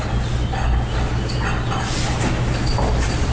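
Metal thurible and its chains clinking softly as it is swung, in short irregular clinks with a sharper one about two and a half seconds in.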